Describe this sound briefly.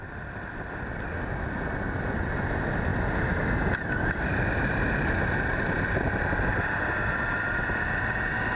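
Honda GL1800 Gold Wing motorcycle riding at road speed, heard from a camera low on the front fairing: steady wind and road noise over the flat-six engine. The engine's pitch slowly rises and falls.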